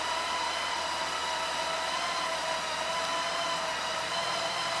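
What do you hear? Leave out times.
2006 Honda Gold Wing's 1.8-litre flat-six engine started on the electric starter, catching at once.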